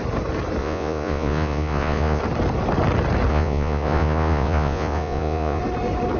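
Indian Railways passenger express train running, heard from on board: a steady rumble of wheels on the track mixed with wind noise on the microphone.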